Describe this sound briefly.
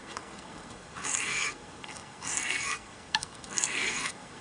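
Carbon-steel pocket-knife blade being honed on the lubricated fine stone of a Smith's Tri-Hone.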